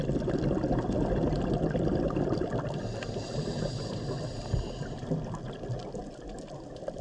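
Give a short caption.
Scuba diver breathing through a regulator underwater.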